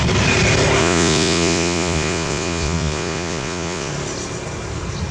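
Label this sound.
vehicle engine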